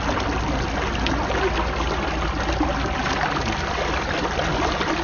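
Water rushing and splashing along the side of a moving boat, with a steady low rumble underneath.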